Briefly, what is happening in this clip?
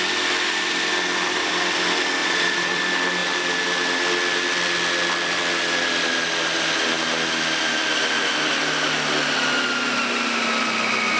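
Electric motor and rotor drive of a Roban Bell 429 scale RC helicopter, powered by two 6S batteries, whining steadily as it sits on the grass with its rotors turning after touchdown.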